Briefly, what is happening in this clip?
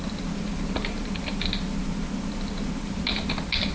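Computer keyboard keys tapped in three short clusters of clicks, over a steady low hum.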